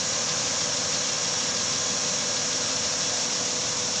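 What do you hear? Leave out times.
Engine of a 50-tonne truck-mounted crane running steadily while it holds a load on its boom, with a constant whine over the engine noise.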